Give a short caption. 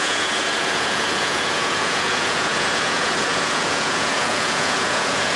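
John Deere 5320 tractor's diesel engine running steadily under load while the John Deere 270 disc mower cuts grass hay, heard from the operator's seat as one even, dense mechanical noise.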